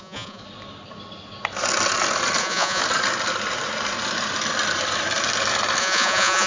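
Remote-control toy buggy's small electric motor and gears whirring as it drives across a tile floor. The whir starts with a click about one and a half seconds in after a quiet stretch, holds steady, and cuts off sharply at the end.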